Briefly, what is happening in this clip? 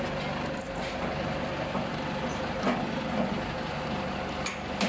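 A forklift engine idling steadily. Over it come a few sharp metallic clicks.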